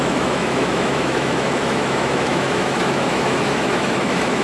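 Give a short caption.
Steady cockpit noise of a Lockheed L-188 Electra descending on approach: the even drone of its four Allison 501 turboprop engines and propellers blended with airflow rush, with a faint low hum and a thin high whine running under it.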